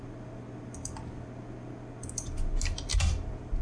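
A few sharp computer mouse clicks and key presses, spread irregularly, with a louder click and thud about three seconds in: points being placed and a path closed and turned into a selection in an image editor.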